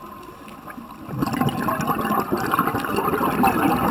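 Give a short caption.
Scuba diver's exhaled breath bubbling out of the regulator underwater.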